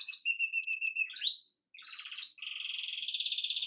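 Pet bird singing: quick high chirps, then a held whistled note that sweeps upward. After a brief pause comes a long, fast trill that fills the second half.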